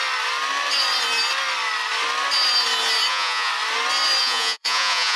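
Corded electric hand planer running while it shaves a wooden plank, its motor pitch dipping and rising as it is pushed along the board. Near the end the motor slows with a falling pitch as it is switched off.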